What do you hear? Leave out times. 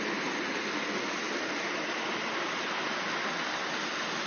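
Steady rushing of water pouring down a waterfall.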